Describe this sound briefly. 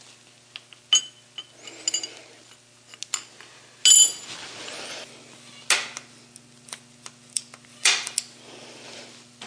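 Hand work on a milling machine's saddle: small steel tools, pins and a ball handle clicking, tapping and clinking against the cast iron, with a few sharper metal clinks.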